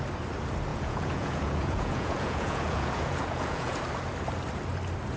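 Steady harbour ambience: an even wash of water noise with a low, level hum underneath.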